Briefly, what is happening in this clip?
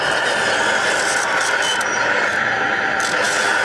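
Radio-controlled Liebherr 944 Litronic model excavator working its boom and bucket, its drive running with a steady mechanical whine and squeal.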